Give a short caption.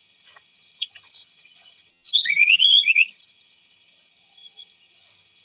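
Brown-chested jungle flycatcher singing.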